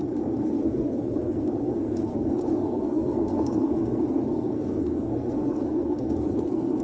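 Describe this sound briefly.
Steady road and engine noise inside a Hyundai Getz hatchback's cabin while driving, an even low hum with a few faint clicks.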